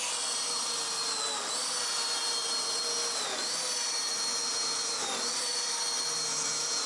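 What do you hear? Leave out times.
Lamello Zeta P2 joining machine running.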